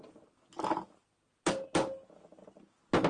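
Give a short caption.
Hammer blows on a hand impact driver, loosening seized screws in an engine case.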